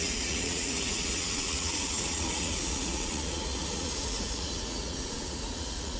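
Pair of diesel switcher locomotives rolling slowly past: a steady hiss over a low engine rumble, slowly getting quieter.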